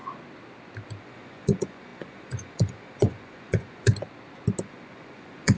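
Computer keyboard keys being typed: a dozen or so soft, irregularly spaced key clicks as numbers and commas are entered, starting about half a second in.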